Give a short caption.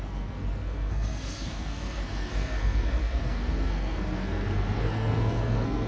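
Bombardier TVR rubber-tyred guided trams moving along their track.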